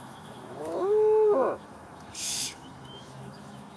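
A cow mooing once: a single call of about a second that rises, holds steady and falls away. A short hiss follows about a second later.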